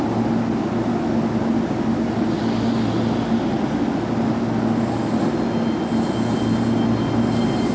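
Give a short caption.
Keihan 13000-series electric commuter train idling with a steady hum.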